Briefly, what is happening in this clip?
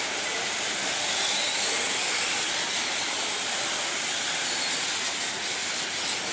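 Radio-controlled 4x4 short-course trucks racing on a dirt track: motors and tyres on loose dirt, making a steady mixed noise as the trucks pass.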